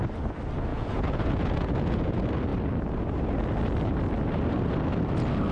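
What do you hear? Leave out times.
Tesla Model 3 Performance driving hard, heard from a microphone mounted outside the car: wind rushing over the microphone and tyre roar on the asphalt.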